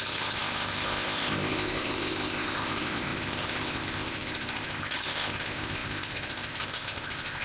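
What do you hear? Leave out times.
Briggs & Stratton small horizontal-shaft engine pull-started.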